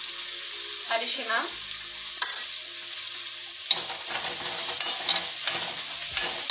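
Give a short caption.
Freshly added chopped tomatoes and onions sizzling in hot oil in a deep kadai.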